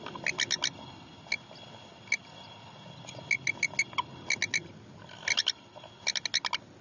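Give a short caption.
Sun conures making their mating sounds during copulation.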